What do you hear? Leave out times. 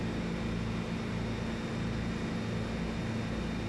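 Stationary R211 subway train idling at the platform: a steady hum of its onboard equipment and air conditioning, with a constant low tone and a pulsing low rumble.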